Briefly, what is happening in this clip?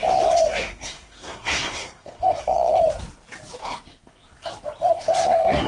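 Spotted doves cooing.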